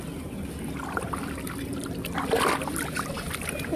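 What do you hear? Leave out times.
Shallow muddy water splashing and sloshing as hands and feet move through it.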